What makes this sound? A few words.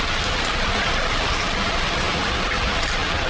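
clicks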